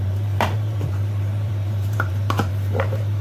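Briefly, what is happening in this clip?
Scattered clicks and knocks of a metal spoon against a glass jar and a plastic bowl as minced garlic is spooned onto chicken wings.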